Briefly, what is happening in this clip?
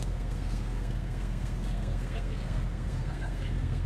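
Tour bus driving at highway speed, heard from inside the passenger cabin: a steady low engine and road rumble.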